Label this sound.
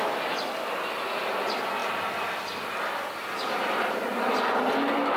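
ambient noise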